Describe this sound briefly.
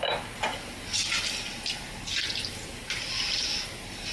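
A hand kneading marinated raw fillet slices coated in potato starch in a metal tray, making faint, irregular wet squishes and smacks.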